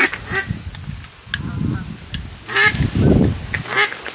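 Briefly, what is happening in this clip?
Duck quacking in repeated runs of quick, short notes, several bursts with brief pauses between them, in the rhythm of mallard-type calling.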